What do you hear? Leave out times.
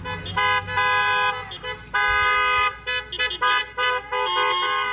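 Several car horns honking at once as a line of cars drives slowly past. Long held blasts come first.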